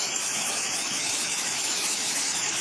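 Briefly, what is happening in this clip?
Crushed-stone railway ballast pouring steadily out of a hopper wagon's chute onto the track bed, a continuous rushing rattle of stones.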